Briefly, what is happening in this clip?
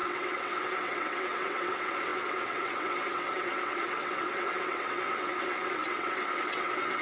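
Hafco Metalmaster AL960B metal lathe running slowly under a variable frequency drive at about 15.6 Hz, the spindle turning at about 70 RPM.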